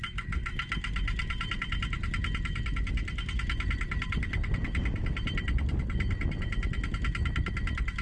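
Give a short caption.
Crawler-mounted hydraulic pile driver working steadily: its engine runs under load with a fast, even hammering rattle and a steady high whine.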